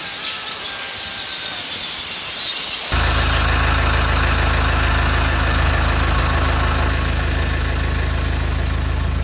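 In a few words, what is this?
car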